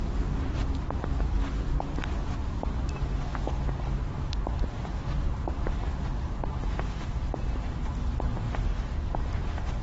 inside the pool, mariborski otok - autumn, red shoes, blue pool, wind rattle, walking